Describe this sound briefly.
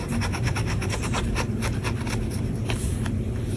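Metal bottle opener scraping the coating off a scratch-off lottery ticket: faint, rapid scratching strokes with a few sharper clicks.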